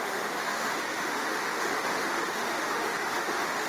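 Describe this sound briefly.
Heavy rain pouring down in a steady, even hiss: a downpour.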